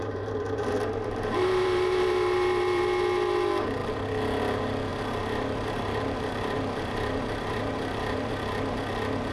Poznan, Jezyce district, at the office, bathroom - electric heater
turning on the ventilator of an old portable electric heater